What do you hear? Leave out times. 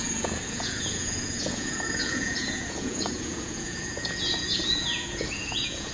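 Birds chirping and calling on and off over the steady high drone of insects, with a low background hum.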